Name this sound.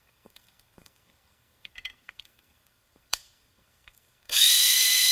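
cordless drill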